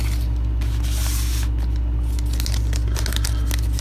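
Donruss Optic foil trading-card pack wrapper crinkling as it is picked up and handled: a soft rustle about a second in, then a run of sharp crackles.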